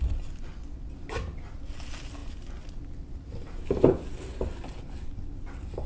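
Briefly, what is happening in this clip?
Herbs and jalapeños being tipped from a plate into a plastic blender cup: a handful of separate knocks and clatters, with rustling in between.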